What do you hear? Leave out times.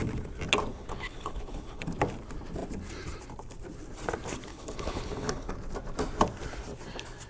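Irregular light clicks, taps and rustling as gloved hands twist and push a new nickel-copper brake line through the cramped engine bay, the tubing knocking against nearby parts.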